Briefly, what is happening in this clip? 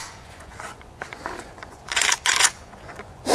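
Springfield Armory M1A Scout Squad .308 rifle: light clicks and clacks of a magazine being seated and the rifle readied.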